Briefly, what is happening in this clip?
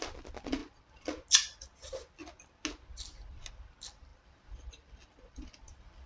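Close-miked eating sounds: chewing and small sharp mouth clicks as rice, fried dried fish and grilled eggplant are eaten by hand.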